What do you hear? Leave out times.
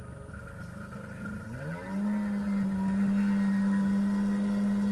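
Personal watercraft (jet ski) engine running low.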